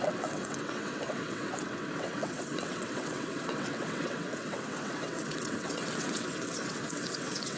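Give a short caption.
Sliced onions sizzling steadily in hot oil with spice seeds in a small stainless steel camping pot, stirred now and then, with a few sharp clicks.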